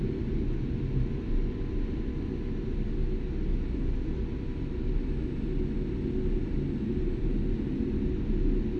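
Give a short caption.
Steady cabin noise inside a Boeing 787 taxiing after landing: a dense low rumble from the engines at taxi power and the rolling airframe.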